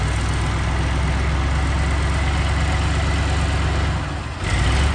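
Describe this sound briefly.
Heavy dump truck's diesel engine idling steadily.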